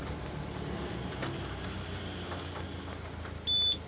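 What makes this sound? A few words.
car engine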